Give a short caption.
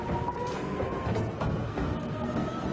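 Yellow Seibu electric commuter train pulling away, its traction motors whining in a tone that rises steadily as it gathers speed, over a rumble with irregular clicks and clacks of the wheels on the rail joints.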